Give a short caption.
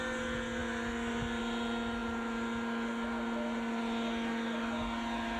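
Radio-controlled scale model helicopter's engine and rotors running steadily in flight, holding an even pitch.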